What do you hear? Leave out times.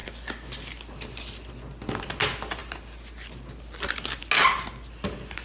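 Tarot and oracle cards being gathered up off a wooden table and squared into decks: a string of soft slides and light taps.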